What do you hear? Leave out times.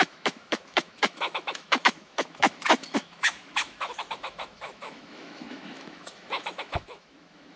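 A squirrel barking.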